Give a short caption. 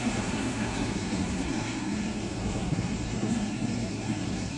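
Steady running noise of a passenger train at speed, heard from the side of the coach: a rumble with a faint hum.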